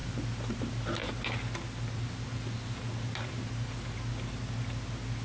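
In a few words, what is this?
wire connector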